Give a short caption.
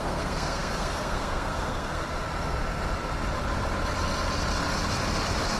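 Loud, steady motor-vehicle road noise.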